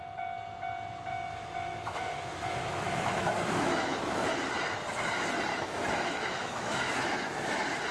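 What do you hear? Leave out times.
A Japanese level crossing's warning bell rings on in a fast, even ding-ding.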